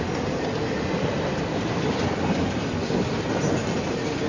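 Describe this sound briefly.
CSX double-stack intermodal train passing close by: a steady rumble of steel wheels on the rails, with clickety-clack and a few sharp clacks from the wheels.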